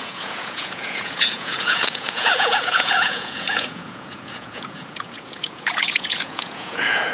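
Water sloshing and splashing in an ice-fishing hole as a zander is hauled up through it, with a run of sharp clicks and taps in the middle and a few more near the end as the fish comes out onto the ice.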